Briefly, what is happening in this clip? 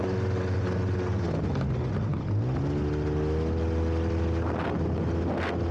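Snowmobile engine running steadily under way over snow.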